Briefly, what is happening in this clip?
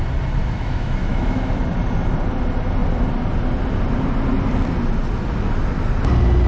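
Car driving along a road, heard from inside the cabin: a steady low rumble of engine and road noise.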